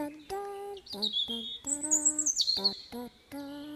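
Bird chirping and twittering, loudest about two seconds in, over a voice singing a string of short notes.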